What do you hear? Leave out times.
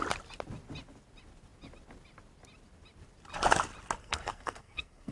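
Geese honking: three loud, rough calls with faint repeated chirps between them.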